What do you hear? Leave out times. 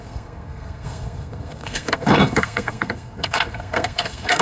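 Irregular metallic clicks and clinks in three bursts.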